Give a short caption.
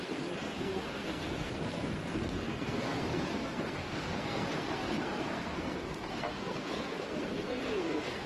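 Steady wash of sea waves on the shore.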